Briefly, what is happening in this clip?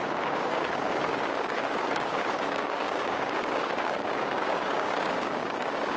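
Brushless electric motor and propeller of a Parkzone T-28 RC plane, heard from a camera on the plane.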